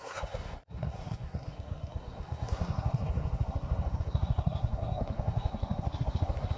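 Royal Enfield Hunter 350's single-cylinder engine running with a steady, rapid low thump that grows slightly louder. It starts about a second in.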